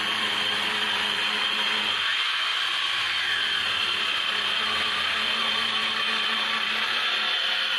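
Handheld electric circular saw cutting lengthwise along a wide wooden plank, the motor's high whine and the blade biting through the wood running steadily.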